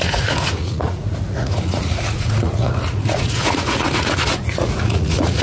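Wet soap lather squelching and crackling as hands squeeze and knead a soaked sponge full of foam, with many small irregular pops and squeaks.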